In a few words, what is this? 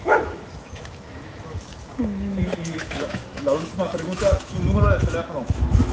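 dog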